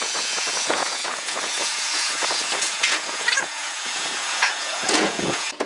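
Thin protective plastic film crackling and rustling as it is peeled off a laminate sheet and bunched up by hand. A quick, even run of clicks near the end.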